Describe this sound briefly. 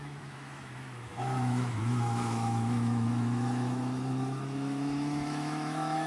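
Small hatchback rally car's engine under hard acceleration.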